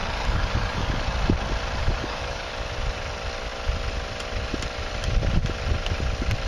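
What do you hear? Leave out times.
Twin 12V air compressors running with a steady hum, inflating the tent's air beams, with wind gusting on the microphone.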